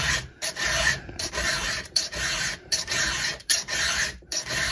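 A fresh round chainsaw file rasping across the steel cutter tooth of a saw chain in steady hand strokes, about seven in a row at a little faster than one a second. The new file bites and cuts cleanly instead of just scraping.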